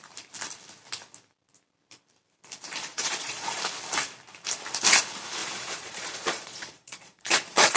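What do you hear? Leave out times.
Scissors cutting open a plastic courier mailer bag, the plastic crinkling and rustling as it is handled.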